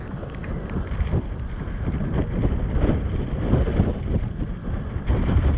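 Wind buffeting the action camera's microphone: a steady, gusty low rumble.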